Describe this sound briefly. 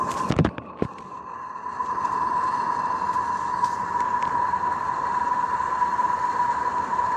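Accucraft Eldrig 0-4-0 live-steam garden-railway locomotive hissing steam.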